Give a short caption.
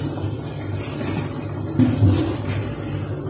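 Sliced potatoes being dipped and turned by hand in a glass bowl of gram-flour batter: soft wet batter sounds.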